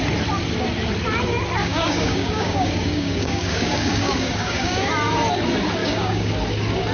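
Several children's voices calling and chattering as they play in a swimming pool, with light water splashing and a steady low hum underneath.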